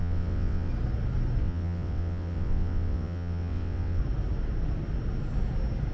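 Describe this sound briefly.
Steady urban background noise: a continuous low rumble with a faint, steady high-pitched whine over it.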